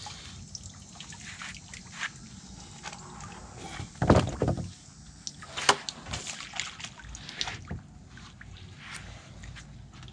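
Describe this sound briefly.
Knocks, clunks and scrapes of old, weathered dock timbers with rusted bolts being worked loose and handled.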